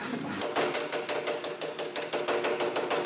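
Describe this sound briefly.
Power hammer rapidly striking an aluminium body panel between its dies.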